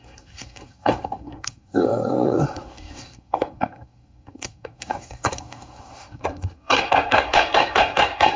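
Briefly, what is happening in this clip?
A trading card being worked into a rigid plastic top loader.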